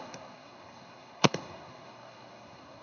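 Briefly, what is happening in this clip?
About six sharp knocks and taps at irregular intervals.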